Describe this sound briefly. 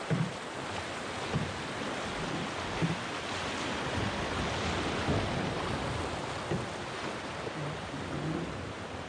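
Rushing, churning whitewater of class II rapids around an open canoe, with wind on the microphone.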